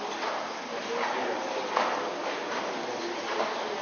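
Horse trotting on sand arena footing, its hoofbeats falling at an even rhythm, roughly one every three-quarters of a second, over faint background voices.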